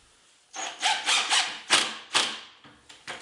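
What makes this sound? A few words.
drill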